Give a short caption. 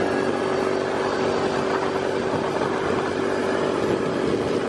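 Side-by-side UTV's engine running steadily as it drives along a road.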